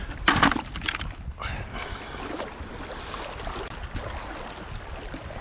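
Wind buffeting the microphone: a steady low rumble, briefly louder just under half a second in.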